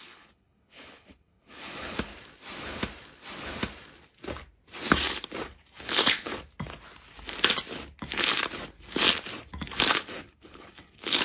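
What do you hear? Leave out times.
Slime being worked by hand.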